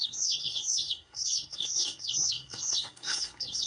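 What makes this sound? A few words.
chick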